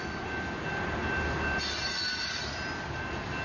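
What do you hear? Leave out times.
Coal hopper cars of a BNSF unit coal train rolling past, wheels and rails giving a steady high-pitched squeal over the rolling rumble.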